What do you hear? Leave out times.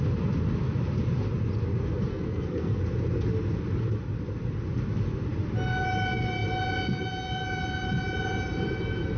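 Passenger train running at speed, heard from an open coach door: a steady rumble of wheels on rail.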